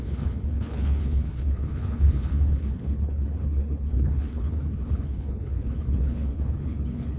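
Steady low rumble of a Schindler traction elevator car climbing between floors, heard from inside the cab.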